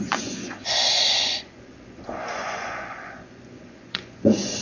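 Close-miked breathing and mouth sounds of a person eating: a sharp hissing intake of breath about a second in, a softer breath out a moment later, and a loud wet mouth sound near the end.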